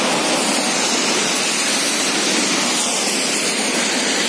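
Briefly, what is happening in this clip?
Steady rushing hiss of heavy rain mixed with car tyres swishing past on a wet multi-lane avenue.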